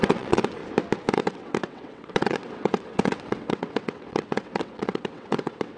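Aerial firework display: a dense, irregular string of sharp bangs from shells being fired and bursting, several a second.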